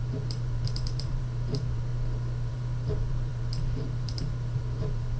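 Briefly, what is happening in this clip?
Computer mouse clicking: a dozen or so sharp clicks scattered through, some in quick pairs and short runs, over a steady low hum.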